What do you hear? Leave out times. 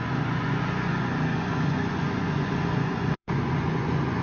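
Steady running of the ThawRig's machinery: the Honda gas engine of the hot-water pressure washer at a constant speed, together with the vacuum tank system suctioning the meltwater up the hose.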